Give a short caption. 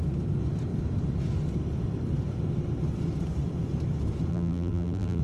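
Steady cabin noise of an Airbus A350-900 climbing after takeoff: its Rolls-Royce Trent XWB engines and the airflow heard from inside at a window seat, a deep, even rumble.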